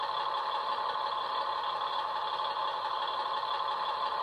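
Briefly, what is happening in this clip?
Factory-fitted DCC sound decoder in a model Class 150 diesel multiple unit, played through an upgraded double iPhone speaker: the recorded diesel engine runs steadily.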